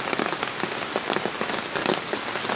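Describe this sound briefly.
Steady rain falling on forest leaves, a constant hiss full of many small, close drop hits.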